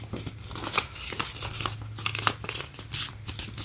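A sheet of origami paper rustling and crinkling as hands fold it in half and crease it, in many small, crisp ticks. A faint steady low hum runs underneath.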